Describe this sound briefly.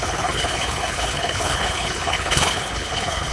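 Wheeled farm tractor's diesel engine running as the tractor creeps slowly into a box semi-trailer.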